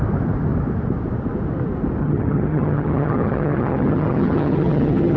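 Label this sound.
ambient soundtrack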